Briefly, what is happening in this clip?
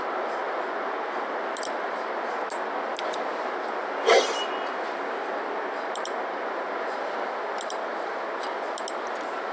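Computer mouse clicking, a dozen or so sharp clicks, many in quick pairs.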